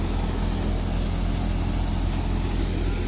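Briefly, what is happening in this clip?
Multicrop thresher running steadily under load while threshing mustard: a loud, continuous machine drone with a steady low hum.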